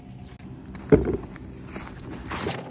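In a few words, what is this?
corn husks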